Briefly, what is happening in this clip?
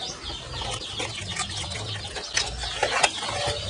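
Sharp clicks and knocks of hands handling a cardboard box and a power adapter's cable.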